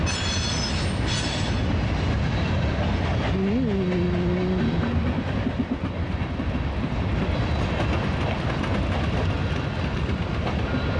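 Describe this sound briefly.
Norfolk Southern mixed freight train's cars rolling steadily past, with the rhythmic clatter of wheels over the rails.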